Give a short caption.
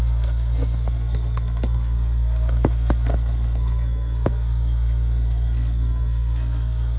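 Metal spoon stirring ground beef in a small pot, with scattered light scrapes and clinks against the pot, over a steady low rumble.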